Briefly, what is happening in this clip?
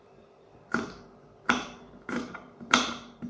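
Kitchen knife slicing green chillies on a wooden chopping board: a run of sharp chops against the board, irregularly spaced, about ten in all.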